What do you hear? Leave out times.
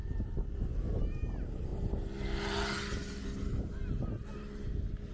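City street traffic.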